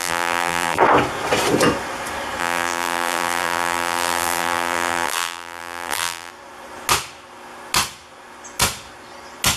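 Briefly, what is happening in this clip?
Irregular sharp knocks and scrapes of a metal tool chiselling and prying apart a transformer.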